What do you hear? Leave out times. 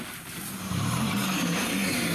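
Rally cars at speed on tarmac, in several quick cuts: engines revving hard, with brief dips and rises in pitch at gear changes and lifts, and tyres skidding.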